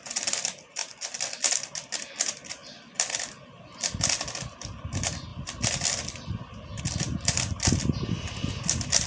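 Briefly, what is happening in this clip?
Plastic 3x3 speedcube turned fast by hand, a dense run of quick plastic clicks and clacks from its turning layers.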